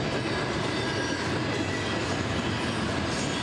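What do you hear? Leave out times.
BNSF intermodal freight train of double-stack and trailer cars rolling past: a steady, unbroken rumble of wheels on rail, with thin high-pitched tones over it.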